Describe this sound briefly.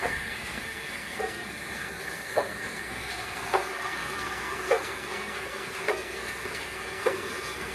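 Belt-driven paddy-field drainage pump (petti-and-para) powered by a large electric motor, running steadily with a hum and whine.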